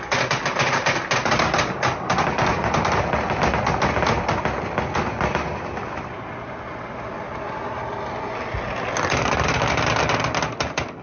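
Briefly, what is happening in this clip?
Many small balls rattling and clattering as they roll in a stream through a clear plastic tube and tumble out onto a board.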